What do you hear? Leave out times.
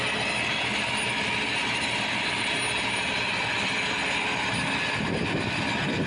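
GAM crawler-track combine harvester running steadily, a dense mechanical noise of engine and machinery at an even level.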